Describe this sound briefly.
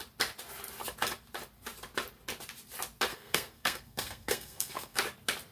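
A deck of tarot cards being shuffled by hand.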